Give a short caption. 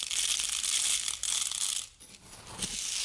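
Raw basmati rice handled close to the microphone: a quick run of clicks as the plastic jar's lid is worked open.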